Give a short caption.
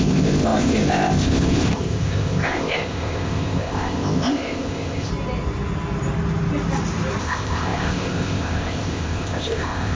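Voices talking over a steady low hum.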